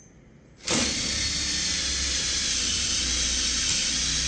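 Cordless drill starting abruptly about a second in and running steadily at speed, turning a Speed Out screw extractor bit to back out a stuck screw from a folding stool's frame.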